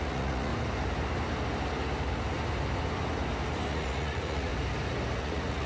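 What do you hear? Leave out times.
Diesel locomotive and its passenger train running close beside a station platform.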